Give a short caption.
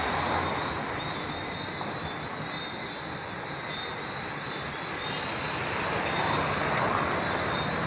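Road traffic at night.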